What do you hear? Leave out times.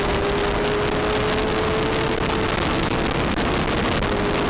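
Yamaha FZR400 inline-four race bike's engine held at high revs, heard from on board with heavy wind rush over the microphone.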